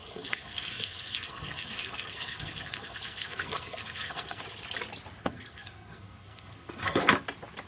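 Water running and splashing as a cutting board is rinsed at a stainless steel sink, for about six seconds with small knocks of handling. About seven seconds in comes a loud clatter as the board is set down in the sink.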